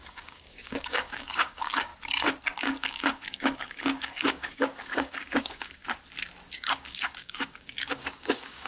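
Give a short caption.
Close-miked chewing of raw shellfish.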